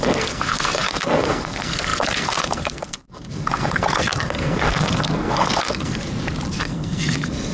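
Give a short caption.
Wet lumps of red dirt being crumbled by hand, with crumbs and grit dropping and splashing into shallow water in a plastic tub: many small crackles mixed with sloshing.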